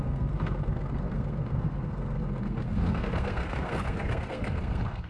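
Small fishing boat's engine running under way, mixed with a steady rush of wind and water; it eases off near the end as the boat arrives.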